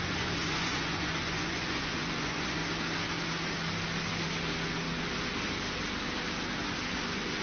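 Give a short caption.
PET bottle washing line running: a steady, even hiss of machinery and water with a low hum from its electric motors underneath.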